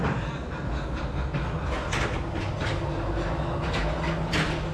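Ghost train car rolling along its track with a steady low rumble, broken by a few sharp knocks and clatters, the loudest about four and a half seconds in.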